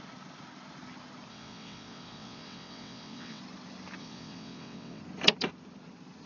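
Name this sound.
car door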